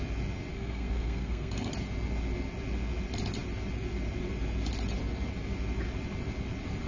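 Four sharp double clicks about a second and a half apart over a steady low hum.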